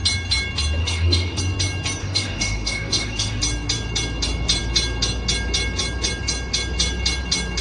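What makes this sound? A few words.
crossing bell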